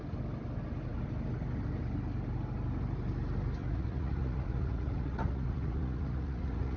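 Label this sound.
bus engine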